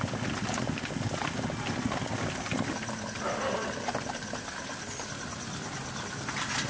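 Water bubbling and crackling under a steel steamer, with light metal clinks as a steel tumbler is lifted out and set down on a steel plate near the end.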